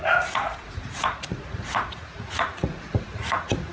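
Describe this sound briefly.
Kitchen knife cutting banana blossom on a thick wooden chopping block, with a sharp knock of the blade on the wood at each stroke.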